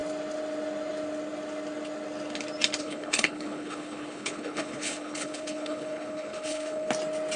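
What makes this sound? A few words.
handling clicks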